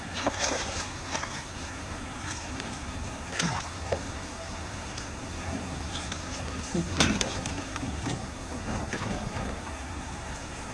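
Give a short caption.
A small bass being played and splashing at the surface beside a canoe: scattered short splashes and light clicks over a faint, steady low hum.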